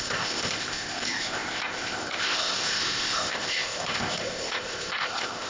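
Eggs with shredded vegetables sizzling on a flat-top griddle, with sharp, irregular clicks and scrapes of a metal spatula against the griddle plate as the egg patties are lifted and flipped.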